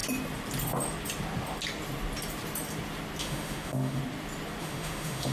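Eating sounds: a fork clinking and scraping in a bowl of spinach salad, a few separate clinks with the sharpest about three and a half seconds in, and chewing in between.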